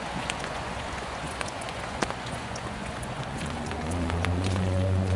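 Rain falling, with scattered sharp ticks of drops striking close by. About halfway in, a low steady hum comes in and grows louder.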